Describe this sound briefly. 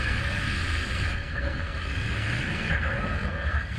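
Demolition derby car's engine running hard and revving up and down, heard from inside the gutted cabin.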